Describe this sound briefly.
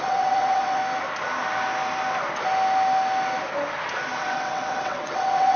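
Mimaki GP-604 direct-to-garment inkjet printer mid-print, its print-head carriage sweeping back and forth over the garment.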